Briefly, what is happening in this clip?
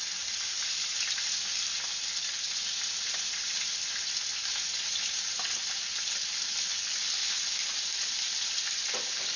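Raw chicken pieces sizzling in hot oil in a tajine pot on a gas burner.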